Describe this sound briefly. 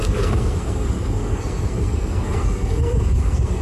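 Swift stream water rushing and swirling through a rock-walled pool.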